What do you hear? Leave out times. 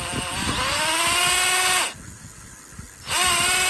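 Cordless drill motor mounted on a bicycle frame, driving the raised rear wheel through a chain.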